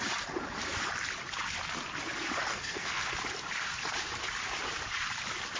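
Rain falling on dense, wet vegetation, a steady hiss, with irregular swishes of wet leaves and branches brushing past as someone walks through them.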